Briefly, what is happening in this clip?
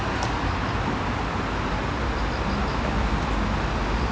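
City street traffic noise: a steady wash of cars passing on nearby roads.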